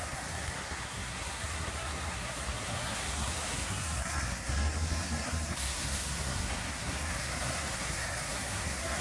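Steady rushing of a water fountain's falling water, mixed with wind buffeting the microphone, which swells briefly about four and a half seconds in.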